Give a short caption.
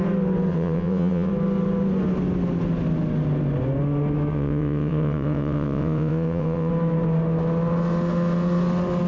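Snowmobile engine running on the move, heard from the rider's seat, its pitch sagging and climbing again several times as the throttle is eased and opened.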